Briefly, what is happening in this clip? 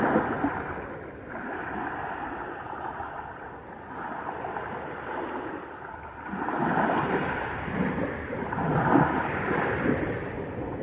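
Small sea waves breaking and washing up a pebble beach, swelling and fading several times.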